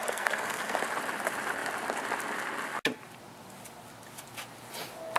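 Steady crunching rush of a car's tyres rolling over a gravel drive, cut off suddenly about two and a half seconds in. A fainter outdoor background with a few light ticks follows.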